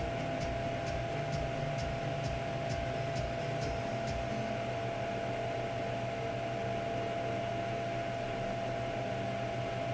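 Steady room tone: an electrical hum with a fixed tone over a low fan-like drone. Faint regular ticks, about three a second, fade out about halfway through.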